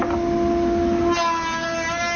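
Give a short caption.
Trotec Q400 laser engraver running a job on a pine board: a steady machine hum.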